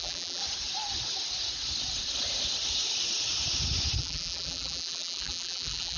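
Steady high-pitched chorus of insects, an even hiss with no breaks, with a few short low thumps about four seconds in.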